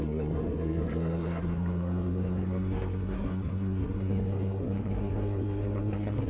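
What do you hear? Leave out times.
Motorcycle engine running while riding, its pitch climbing and dropping several times with throttle and gear changes, under heavy wind rush on the microphone.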